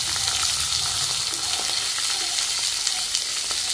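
Raw halved shallots, green chillies, garlic and ginger frying in hot oil in a kadai, a steady high-pitched sizzle.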